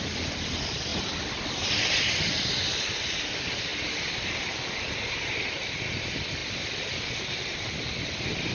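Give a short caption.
Steady rushing noise of heavy rain together with vehicle and tyre noise on a wet road.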